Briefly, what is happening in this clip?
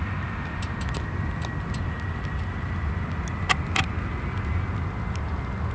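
Steady low rumble of distant engines, with a faint high whine slowly rising in pitch and a few scattered sharp clicks.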